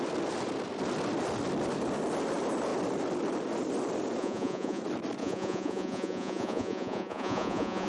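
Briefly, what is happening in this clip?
Renault rally car's engine running hard as it approaches at speed and passes close by, with gravel and dust thrown up from its tyres.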